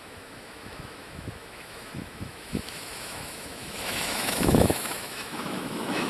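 Wind buffeting the microphone in gusts, then a swelling hiss of skis sliding over packed snow as a skier passes close by about halfway through. The loudest moment is a gust about four and a half seconds in, and the hiss carries on afterwards.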